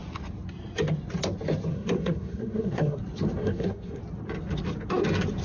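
Irregular light clicks and knocks of a car trunk latch and its parts being handled with gloved hands, with a louder clatter about four and a half seconds in.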